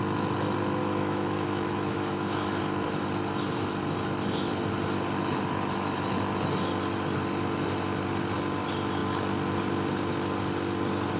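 Honda Super Cub C125's single-cylinder engine running at a steady cruising speed, its pitch unchanging, under a constant rush of riding wind.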